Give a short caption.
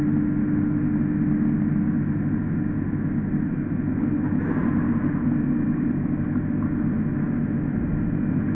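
PVS 125 H micro-cut emulsifier, a 15 kW fine-grinding machine, running with a steady, constant low hum while it processes hollandaise sauce and discharges it through its outlet pipe.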